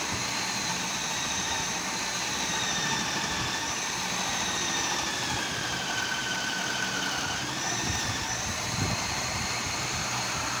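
Vitamax VM 502 food processor's motor running with its grater disc shredding cabbage: a steady whine that wavers and sags in pitch as the cabbage is pressed down the feed tube. Near the end it is switched off and the whine falls away as the motor spins down.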